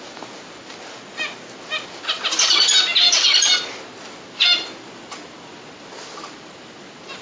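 English bulldog puppy squealing and yipping in high-pitched bursts while he wrestles with his bed. A couple of faint squeaks come first, then a loud rush of squeals for about a second and a half, then one more sharp yip.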